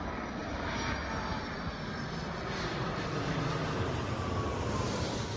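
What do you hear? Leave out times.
Airbus A330-300 airliner's jet engines passing low overhead on final approach.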